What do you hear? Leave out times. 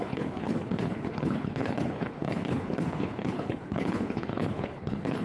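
Fireworks display in a continuous barrage.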